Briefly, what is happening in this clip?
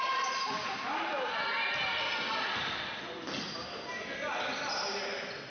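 A basketball being dribbled on a hardwood gym floor, with players and spectators calling out in the echoing gym.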